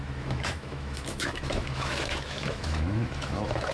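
A cardboard parts box being handled and opened by hand: a string of sharp rustles, scrapes and knocks from the cardboard and the parts inside, over a steady low hum.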